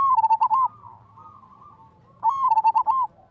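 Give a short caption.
Local zebra dove (perkutut) singing.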